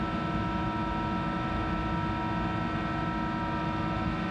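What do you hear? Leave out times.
Monarch 10EE metal lathe running with its spindle turning a small bronze part: a steady hum and whine from the machine's drive at an even level.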